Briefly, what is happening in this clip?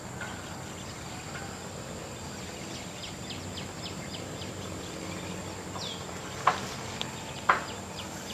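Outdoor ambience of birds and insects: a steady high insect drone underneath.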